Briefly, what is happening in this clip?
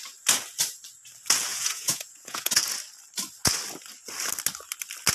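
Dry cut brush crunching and rustling, with leaves crackling and a string of sharp twig snaps scattered through.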